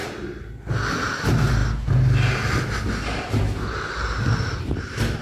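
A person breathing heavily close to the microphone, several breaths in and out in turn.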